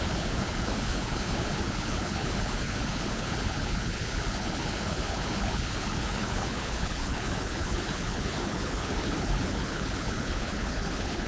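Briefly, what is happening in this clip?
Mountain stream cascading over boulders: a steady, loud rush of white water.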